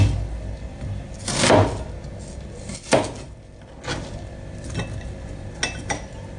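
Chunks of crisp green bell pepper handled and rubbed together in the hands, giving short crisp squeaky rubs: three louder ones about a second and a half apart, then several fainter ones.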